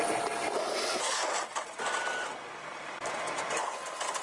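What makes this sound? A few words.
metal lathe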